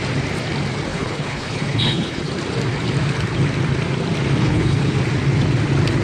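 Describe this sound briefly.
Steady lakeside noise of wind and splashing water, with a low, even rumble underneath and no distinct events.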